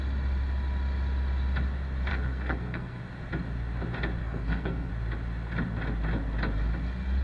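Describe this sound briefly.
Diesel engine of a John Deere wheel loader running steadily as it tips a bucket of chopped forage into a mixer wagon.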